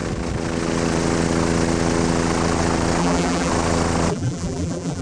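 Helicopter turbine and rotors running steadily, heard from aboard in flight: a steady hum of several even tones under a loud rush of wind. It cuts off abruptly about four seconds in, leaving only a fainter wind hiss.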